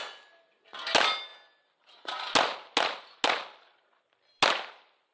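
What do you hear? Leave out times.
Eight 9mm pistol shots from a Tanfoglio Stock 2 Xtreme loaded with 115-grain Winchester factory ammunition.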